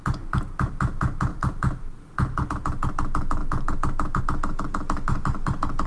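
Mac computer keyboard keys struck over and over in quick succession, Command+V pressed repeatedly to paste. The result is a steady run of key clicks, about four a second at first, then after a short pause about one and a half seconds in, faster, about six a second.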